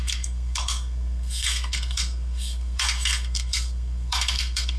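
Computer keyboard typing: faint, irregular keystrokes coming in small clusters.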